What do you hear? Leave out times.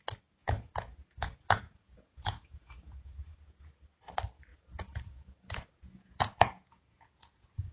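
Homemade glitter slime being kneaded and folded by hand, giving off irregular clicks and pops.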